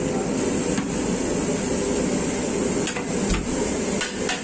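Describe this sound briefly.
A long slotted metal ladle stirring prawns in a large aluminium pot, knocking and scraping against the pot's metal sides several times over a steady rushing noise from the gas burner.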